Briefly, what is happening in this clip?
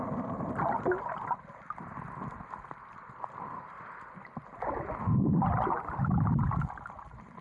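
Underwater sound, muffled and cut off above the midrange.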